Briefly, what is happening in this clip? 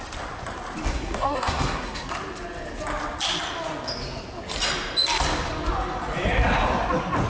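Table tennis balls clicking off bats and tables in irregular rallies, with voices talking in the background.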